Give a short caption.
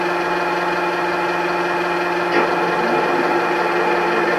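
A model Class 68 locomotive's DCC sound decoder plays a diesel engine idling steadily through an EM2 bass speaker and a small tablet speaker.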